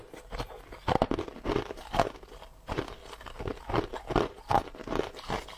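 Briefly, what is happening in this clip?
Hard ice being bitten and chewed right next to a clip-on microphone: sharp crunches following one after another.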